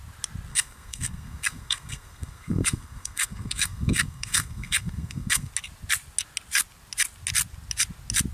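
Metal striker scraped hard and fast down a ferrocerium rod, a quick string of short, sharp scrapes at about three strokes a second, to throw sparks onto tinder.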